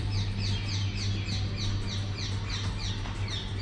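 A bird chirping in a fast, even series of short falling notes, about four a second, over a steady low hum.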